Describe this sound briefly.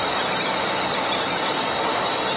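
Loud, steady rushing noise with thin, high whining tones held over it.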